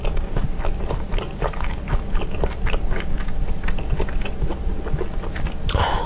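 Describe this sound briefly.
Close-miked chewing of a mouthful of spicy boneless chicken-feet pressed meat (dakbal pyeonyuk) with cabbage, as many small irregular clicks and crunches.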